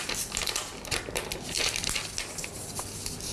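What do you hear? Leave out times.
Thin plastic protective film crinkling and rustling as it is peeled off a new smartphone, in a run of irregular sharp crackles.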